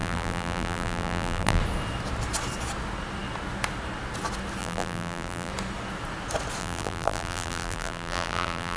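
Small magnetic game tokens clicking softly as they are set down one by one on a magnetic board, a handful of separate clicks over a steady low hum.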